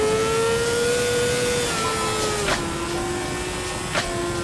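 Honda CBR600RR's inline-four engine running at high revs under throttle, heard from the bike with wind noise. The pitch creeps up slowly and steps down twice with upshifts, once right at the start and again about two seconds in.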